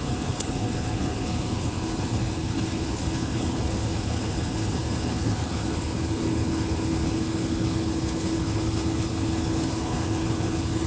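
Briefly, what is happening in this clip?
Airliner cabin noise during takeoff.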